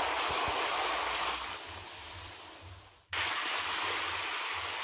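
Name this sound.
water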